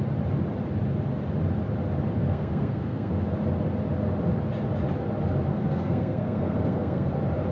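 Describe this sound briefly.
Electric passenger train running at speed, heard from inside the driver's cab: a steady rumble of wheels on rail with a continuous electrical hum and a few light clicks.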